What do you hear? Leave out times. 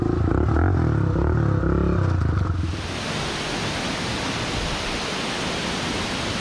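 Dirt bike engine running.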